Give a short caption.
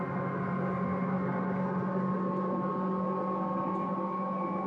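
Tobu 9000-series electric train heard from inside the car while running: a steady hum and whine of the traction motors and control gear, several tones together over rumbling running noise, the higher tones slowly edging up in pitch.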